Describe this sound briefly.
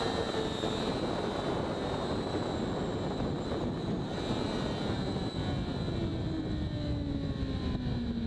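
Onboard sound of a 2013 Kawasaki ZX6R's inline-four engine through a Hindle full exhaust.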